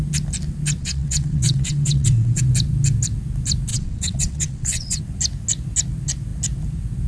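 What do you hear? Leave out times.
Newly hatched kingfisher nestlings begging inside their burrow nest.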